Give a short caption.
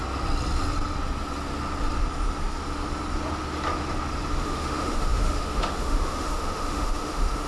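Heavy diesel road-construction machinery working, mainly motor graders: a low engine rumble with a steady high-pitched whine and scattered clanks.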